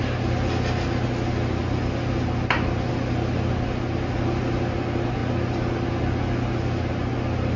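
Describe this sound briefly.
Steady hum of a room air conditioner running, with a few faint clicks.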